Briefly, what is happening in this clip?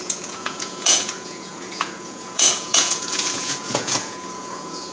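Scattered sharp clicks and taps of a knife and ceramic plate as butter pats are cut and placed on cheese-topped bread slices, about a dozen knocks at uneven intervals.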